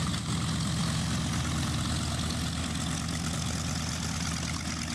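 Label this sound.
aircraft engine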